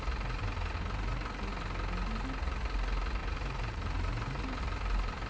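Miniature RC construction machines running: a steady, idling engine-like rumble with a constant high motor whine while the small belt conveyor carries crushed stone.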